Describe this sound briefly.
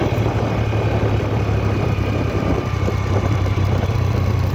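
Motorcycle engine running while riding, its pitch falling and rising with the throttle.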